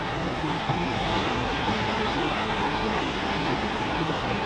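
Steady wash of ocean surf breaking along a sandy beach break, with some wind.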